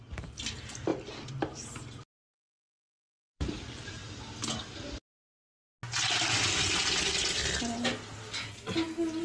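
Wooden spatula knocking and scraping against an aluminium cooking pot as beef liver is stirred, broken twice by short dead silences. About two-thirds of the way in, a loud watery hiss of liquid in the hot pot rises and then eases back under the stirring.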